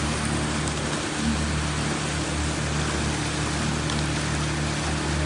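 Outboard motor of a coaching launch running steadily at cruising speed, pacing a rowing eight, over a constant hiss of water and wind.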